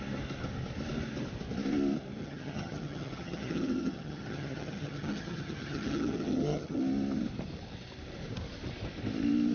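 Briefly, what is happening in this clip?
KTM 250 dirt bike engine under hard riding, revving up and down in repeated bursts of throttle with short let-offs, with scattered knocks and clatter from the bike over rough ground.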